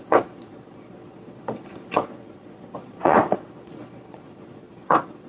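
Wooden spatula stirring thick rava kesari in a nonstick frying pan: about six short scrapes and knocks against the pan, the loudest nearly three and a half seconds in.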